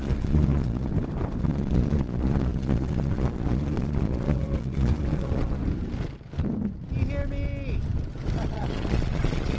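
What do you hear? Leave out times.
Paramotor's Solo two-stroke engine running steadily in flight, a constant low drone.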